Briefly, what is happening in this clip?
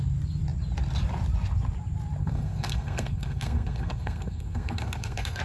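Rustling and crackling of a woven plastic sack and plant stems being handled, in irregular clusters of short clicks.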